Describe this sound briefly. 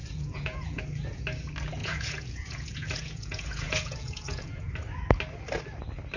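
Hand-scooped water splashing and dripping as a young macaque is washed from a metal basin. Small irregular splashes continue throughout over a steady low hum.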